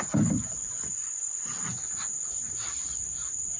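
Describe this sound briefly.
Steady high-pitched insect chorus. It is broken by a few dull knocks.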